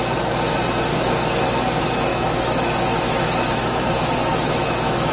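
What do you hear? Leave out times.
Belt grinder running while glued-together laminated wood razor scales are pressed against the moving sanding belt, a steady grinding rasp over the motor's hum.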